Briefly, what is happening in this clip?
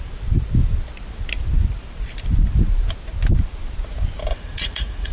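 Handling of a mobility scooter's steering track rod and track rod end as the rod end is turned by hand on its thread: irregular low knocks and rubbing, with small metallic clicks.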